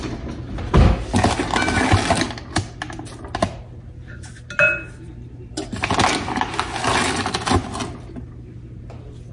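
Sugar being scooped and levelled with a measuring cup and spoon and tipped into a glass mixing bowl: a sharp knock about half a second in, stretches of scraping and rustling, and a short ringing clink of the cup against the glass bowl about four and a half seconds in.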